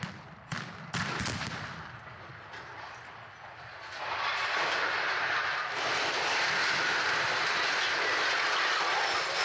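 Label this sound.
explosive charges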